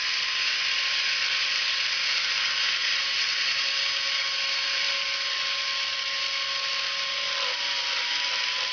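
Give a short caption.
Dremel rotary tool in a drill-press stand spinning a small diamond grinding bit into wet glass to enlarge a hole, a steady high whine over a hiss.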